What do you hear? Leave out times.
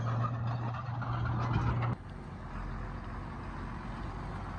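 Heavy diesel earthmoving machinery running with a steady engine hum.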